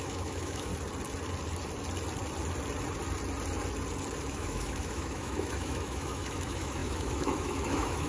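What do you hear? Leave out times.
Diesel engine of heavy equipment running steadily at a constant speed.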